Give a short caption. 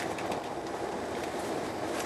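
Eurostar Italia train running along the track, heard from inside the carriage: a steady rumble of wheels on rails, broken by scattered sharp clicks and ticks.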